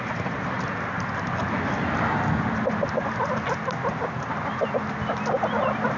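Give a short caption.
A small flock of hens clucking, with scattered short ticks among the calls and one louder stretch of calling late on.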